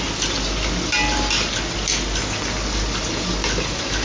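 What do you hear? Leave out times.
Chicken pieces frying in hot oil in a pot.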